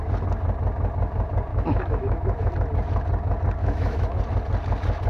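Fishing boat's engine running steadily with a deep, even throb.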